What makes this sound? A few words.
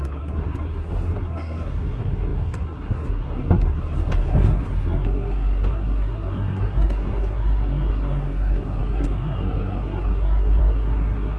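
truck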